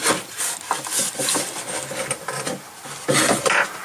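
Perforated back panel of a Cossor 524 valve radio being worked free and lifted off the cabinet: a run of light scrapes and small knocks, with two louder scuffs a little after three seconds.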